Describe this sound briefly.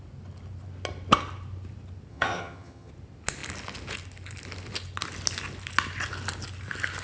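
Hands squeezing slime and scraping it out of a container: scattered wet pops and squelches.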